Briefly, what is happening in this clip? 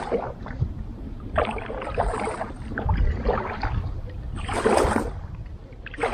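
Kayak paddle strokes.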